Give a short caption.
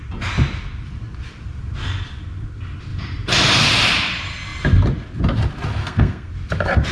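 Wooden blocks and an aluminium transfer case housing knocked and set down on a workbench.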